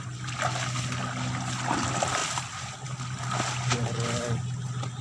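Muddy ditch water splashing and sloshing as hands grope through it and the grassy bank for fish, over a steady low hum, with a few faint voices.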